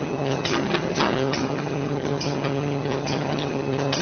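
Card packaging machine running, with printed cards indexing along its carrier plates: a steady hum under an uneven run of short, sharp clicking strokes, about two to three a second.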